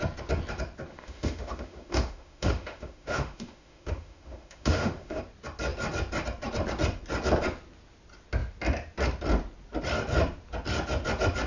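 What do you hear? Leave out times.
Hacksaw cutting through a metal spindle: rasping back-and-forth strokes in runs.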